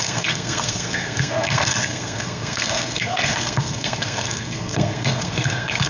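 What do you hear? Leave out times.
Hands rubbing and turning raw chicken pieces in a dry spice rub inside a plastic bowl: irregular wet squelches, slaps and small knocks against the bowl.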